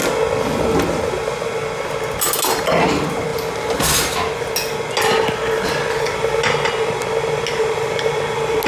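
Kitchen clatter: a handful of scattered clinks and knocks of containers, a lid and utensils on a granite countertop while powdered sugar is poured into a stand mixer bowl, over a faint steady hum.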